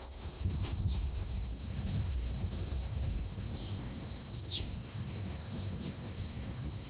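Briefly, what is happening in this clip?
Steady high-pitched chorus of insects over a low outdoor rumble, with a few brief soft tearing sounds as miniature ponies graze close by.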